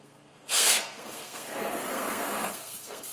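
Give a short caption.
Oxy-acetylene cutting torch hissing steadily, with five short loud blasts as the cutting oxygen is blipped to burn away a wheel bearing race on the hub a little at a time.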